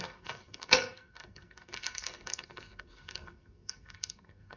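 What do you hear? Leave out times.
Clear plastic bags crinkling as they are handled and opened to take out multimeter test leads and probes.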